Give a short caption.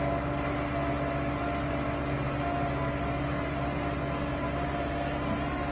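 Self-loading feed mixer wagon running under load, its milling cutter tearing silage off the clamp face and feeding it into the mixer. A loud, steady machine drone with several constant hum tones.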